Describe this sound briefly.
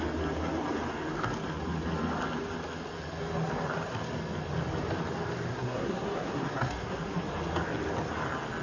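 G scale model train running along its track, heard from on board: a steady motor and wheel-on-rail hum with now and then a faint click.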